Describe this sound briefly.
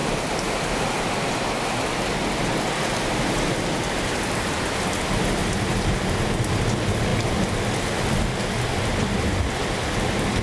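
Heavy rain pouring steadily during a thunderstorm, with thunder rumbling low underneath.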